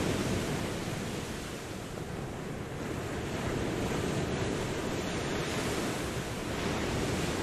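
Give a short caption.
Ocean surf.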